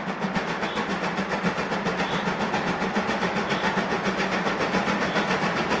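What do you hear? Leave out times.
Steam locomotive approaching while working hard, its exhaust beating rapidly and evenly and growing steadily louder as it nears.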